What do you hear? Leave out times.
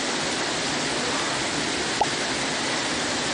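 Steady rush of Erawan Waterfall's cascades pouring over limestone tiers.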